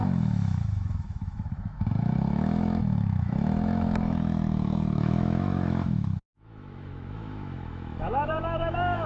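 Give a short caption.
Enduro dirt bike engines revving up and down hard as the bikes climb a steep, loose forest slope, the pitch rising and falling with each burst of throttle.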